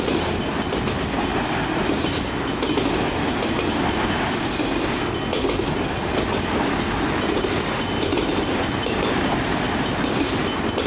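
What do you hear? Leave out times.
Freight train of autorack cars rolling past: a steady, loud rumble and rattle of steel wheels on the rails, with small irregular clanks.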